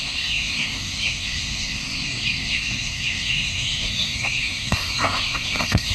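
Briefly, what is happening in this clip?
Wild birds chirping in short, repeated high notes over a steady, high insect drone.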